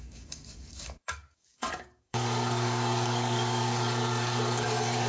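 A knife rasps through partly frozen meat on a wooden cutting board. About two seconds in, an electric meat grinder starts and runs with a loud, steady motor hum as it grinds the meat.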